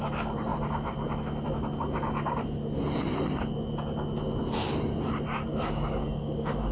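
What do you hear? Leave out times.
Acrylic paint pen nib scrubbing back and forth on sketchbook paper as a red swatch is filled in, in quick repeated strokes over a steady low hum.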